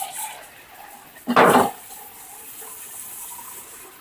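Kitchen tap running a thin stream of water into a paper cup, faint and steady, with one loud, short knock about one and a half seconds in.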